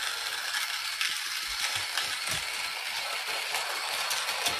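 Wirsh portable electric conical burr coffee grinder running steadily, grinding the last coffee beans left inside it, with faint crackling over the motor's hiss.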